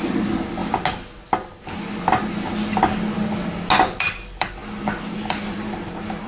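Steel spoon stirring and scraping a thick cocoa-and-ghee paste in a glass bowl, with scattered sharp clinks of spoon on glass, the loudest two close together about four seconds in.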